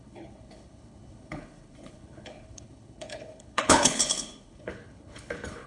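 Metal tools clinking and knocking at the puller bolt on a generator's rotor shaft as a socket and extension are fitted to it: scattered light clicks, then a louder metallic clatter about three and a half seconds in, and a few more knocks near the end.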